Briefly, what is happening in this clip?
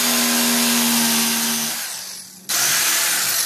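Vertigo VG-JS-70 electric jigsaw running and sawing through a wooden support piece, its motor whine shifting in pitch as the load changes.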